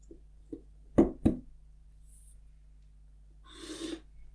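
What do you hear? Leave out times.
An iPhone 11 Pro Max and its cardboard box being handled on a table: a few sharp taps and knocks as the phone and box are set down.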